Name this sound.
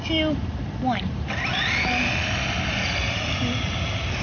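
RC car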